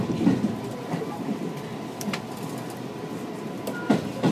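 Train rolling along, heard from inside the carriage: a steady rumble with wheel knocks on the track, a cluster near the start and two more about three and a half seconds in.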